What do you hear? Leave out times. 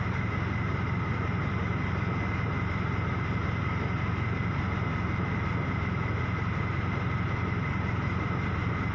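Engine idling steadily, with two constant high-pitched whines over a low, even running noise.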